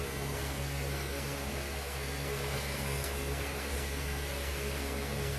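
Steady hiss with a low electrical hum. A person chewing apple slices adds two faint crunchy clicks about three and four seconds in.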